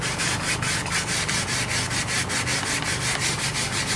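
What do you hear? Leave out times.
A dry crescent (mezzaluna) stencil brush scrubbing over a painted surface in quick, scratchy back-and-forth strokes.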